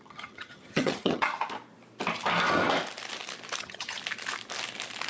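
Hands handling blind-box toy packaging: a few sharp clicks and knocks from a hard plastic case, then a loud crinkling rustle about two seconds in as a thin plastic blind bag is pulled out and torn open. The crinkling carries on after that.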